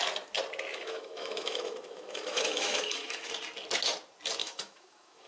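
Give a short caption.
Plastic building-block pieces clicking and rattling as small toy cars are handled and set onto a toy car transporter's ramp and deck.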